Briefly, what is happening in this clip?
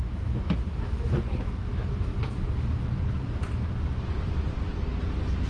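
Interior of a light-rail car: a steady low rumble from the train's equipment, with scattered clicks and footsteps as passengers board and walk down the aisle.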